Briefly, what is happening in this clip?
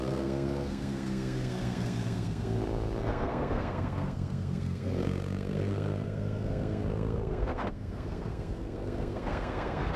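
Small single-cylinder pit bike engines heard from on board, revving up and down again and again as the bikes brake into and accelerate out of corners.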